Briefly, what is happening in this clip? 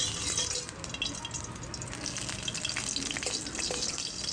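Whole red chillies sizzling and crackling in hot oil in a wok.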